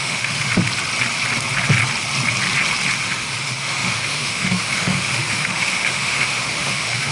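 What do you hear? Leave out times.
Steady rush and splash of water along the hull of a J/24 sailboat running downwind at about 14 km/h, with wind buffeting the microphone in irregular low thumps.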